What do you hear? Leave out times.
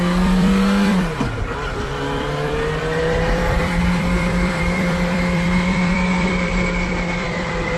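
Motorcycle engine accelerating.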